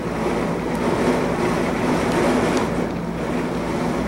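Hurricane wind and heavy rain, a steady rushing that swells with a gust about a second or two in and eases again near the end.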